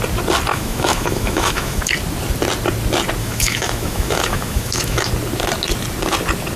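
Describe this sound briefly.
Close-miked chewing of a mouthful of stir-fried kohlrabi noodles with julienned carrots and bean sprouts.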